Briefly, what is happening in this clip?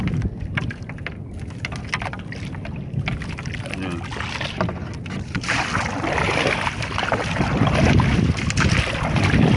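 Sea water sloshing and splashing against a small outrigger boat as a fishing net is hauled in over the side, with scattered knocks on the hull and wind on the microphone.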